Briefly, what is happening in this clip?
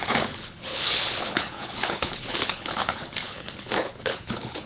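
Foam packing and a cardboard box rubbing, squeaking and creaking as a computer monitor is worked up out of its box, with irregular crackles and scrapes throughout.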